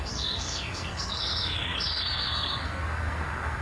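A songbird singing faintly: a quick string of chirps and short trilled notes that ends about three seconds in. A faint steady low hum lies underneath.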